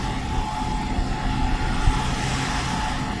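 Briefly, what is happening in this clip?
Steady outdoor background noise with a constant faint hum.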